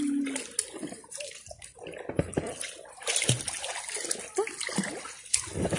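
Sea water sloshing and lapping close to the microphone around people standing and wading in it, with small irregular splashes.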